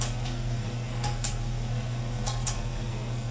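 A timing relay clicking in pairs about 0.2 s apart, repeating about every 1.2 s, as it switches the drive of a bicycle-wheel flywheel generator on for 0.2 s and then lets the wheel coast for a second. Under the clicks runs a steady low hum from the running machine.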